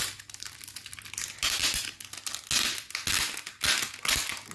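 Clear plastic packaging and a paper booklet crinkling as they are handled, in irregular bursts of rustling and crackle.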